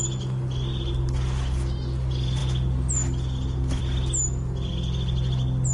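A cricket-like high trill in short pulses, with a sharp, very high falling chirp four times, over a low steady hum.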